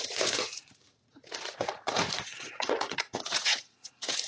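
Trading-card booster box packaging being torn open and crinkled by hand, in about four short bursts.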